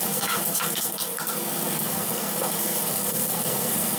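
Vegetable pakoras deep-frying in a pan of oil: a steady sizzle. Several short sharp clicks and pops come in the first second and a half as batter is spooned into the oil.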